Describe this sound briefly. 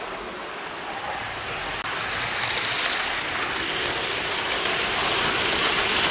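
Gauge 1 model train running on garden railway track, a steady rolling and clattering of wheels on the rails.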